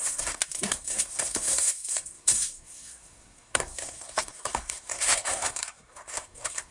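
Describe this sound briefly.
Trading-card boxes and packs being opened and handled by hand: a continuous run of scratchy tearing, crinkling and rustling of cardboard and wrapper, with short clicks as cards and boxes are set down on a desk.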